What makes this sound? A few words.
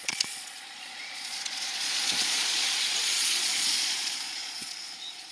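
bicycle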